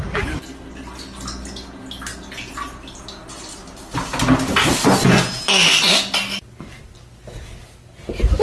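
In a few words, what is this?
gull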